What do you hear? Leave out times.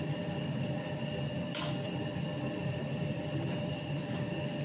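Sharp clicks and taps of a metal palette knife and spatula on the cake board, turntable or cream bowl while whipped cream is spread on a sponge cake.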